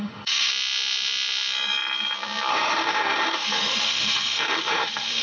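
AC TIG welding arc on 1-inch-thick 6061 aluminium from an Eastwood TIG 200 AC/DC welder. The arc comes up suddenly under half a second in and then buzzes steadily and loudly, its tone shifting briefly twice.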